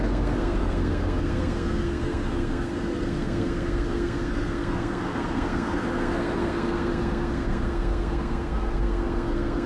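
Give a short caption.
Road traffic at a junction: cars driving past.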